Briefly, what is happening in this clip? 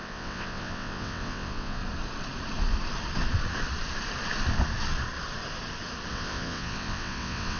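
Whitewater rapids rushing steadily around a kayak.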